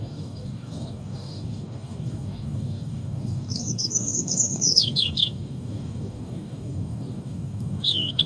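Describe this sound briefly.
European robin singing.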